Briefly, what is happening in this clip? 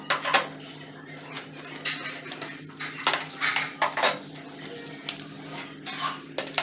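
Irregular clicks and clatter of plastic and metal fittings as the pressure washer's high-pressure hose and connectors are handled, over a faint steady low hum.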